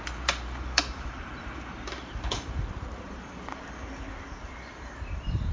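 Sharp clicks from road bicycles setting off, about four in the first three seconds. Low rumbling picks up near the end.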